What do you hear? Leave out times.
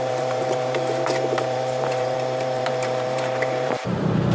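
Snow brush sweeping snow off a car: a scatter of short scrapes and light knocks over a steady low hum.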